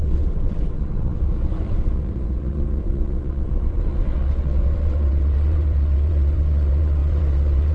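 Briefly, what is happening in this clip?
Alexander Dennis Enviro400 hybrid bus heard from inside the lower deck while driving.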